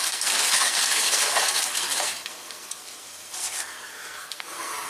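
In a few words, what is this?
handling noise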